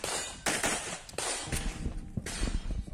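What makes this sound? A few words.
pistol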